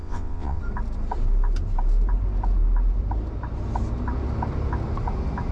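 Scania R450 truck's diesel engine running with a steady low rumble, heard from inside the cab, with the indicator ticking about three times a second.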